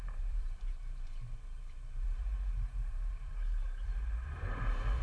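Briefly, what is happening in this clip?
Off-road 4x4's engine idling with a steady low rumble.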